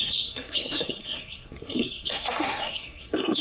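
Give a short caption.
A brood of five- to six-day-old chicks peeping constantly, many short falling cheeps.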